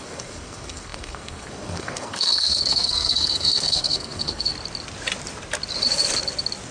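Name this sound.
fishing reel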